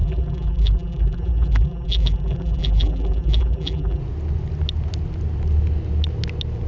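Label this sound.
Geiger counter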